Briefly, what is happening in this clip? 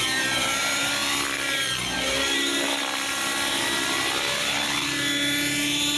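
Radio-controlled model helicopter in aerobatic flight: a continuous high whine of its engine and rotors, the pitch sweeping up and down again and again as it manoeuvres.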